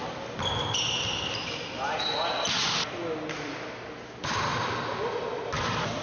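Indoor volleyball rally in a reverberant gym: sneakers squeaking in short, high chirps on the court, the ball struck with sharp hits about three times, and players calling out.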